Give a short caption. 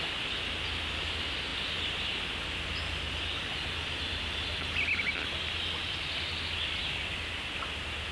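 Wild birds chirping and calling in the forest around a stork-nest webcam, over a steady high hiss and a low hum.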